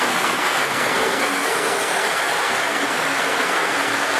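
Several model trains running at once on a layout: a steady, loud rushing whir of metal wheels on track and small electric motors.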